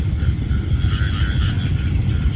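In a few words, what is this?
frog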